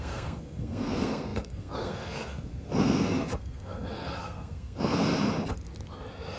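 A person giving rescue breaths into the nose of a dog CPR training manikin: a series of breathy swells, taking a breath in and then blowing out through the dummy's nose, again and again.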